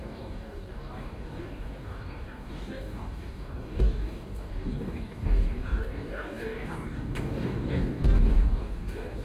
Preperations on the Kirchplatz for the Maienumzug, something rolling over the cobble stones. The bell tolls a quarter past two
Aarau, Switzerland, 30 June 2016